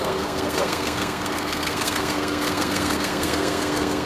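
A car engine idling with a steady hum, under people's voices and scattered sharp clicks.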